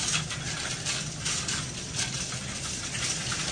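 Grocery-store background: a steady low mechanical hum with faint scattered clicks and rustles.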